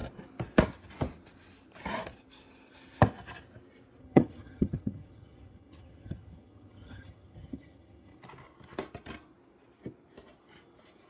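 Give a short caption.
Wooden beehive super boards with box-joint ends knocking and clattering as they are picked up, handled and fitted together on a hard tabletop: a dozen or so scattered sharp knocks with rubbing in between.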